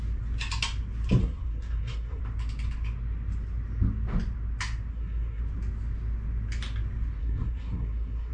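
Short, scattered squeaks and creaks of a hand pressing and rubbing a peel-and-stick caulk strip flat against the plastic tub and surround, over a steady low hum.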